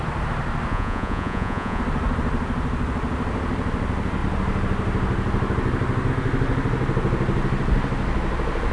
Alfold Bypass, Cranleigh, UK - chinook
slightly noisy and too many cars but a distant Chinook helicopter circling the aerodrome always sounds menacing.
tascam dr40x with matched pair of rode nt5's